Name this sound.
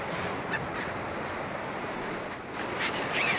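ocean waves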